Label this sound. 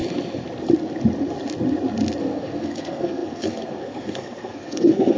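exhaled bubbles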